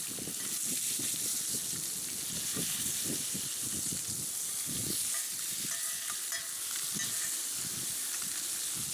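Smallmouth bass fillets sizzling in butter in a cast iron skillet, with a wooden spatula and fork scraping and knocking against the pan as the fillets are flipped. A steady sizzle with irregular scrapes and a few sharper knocks.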